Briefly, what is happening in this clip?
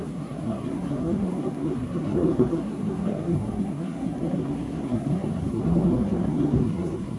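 Long, rolling thunder rumbling continuously, swelling and fading several times.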